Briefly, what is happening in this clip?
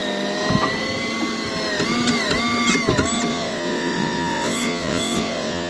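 Electric fishing reel motor winding in a hooked fish.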